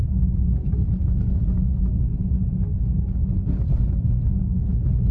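Steady low rumble of a car driving along a paved road, heard from inside the cabin: engine and tyre noise.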